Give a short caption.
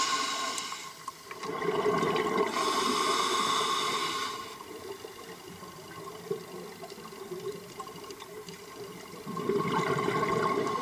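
Scuba diver breathing through a regulator underwater.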